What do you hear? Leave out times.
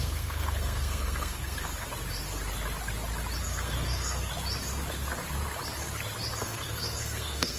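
Steady rushing of a small stream flowing over rocks.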